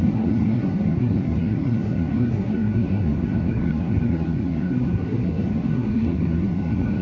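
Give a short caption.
Boeing 737-900ER cabin noise heard from a window seat over the wing: the CFM56-7B turbofans at climb power give a steady, loud drone with a low hum and a faint higher tone.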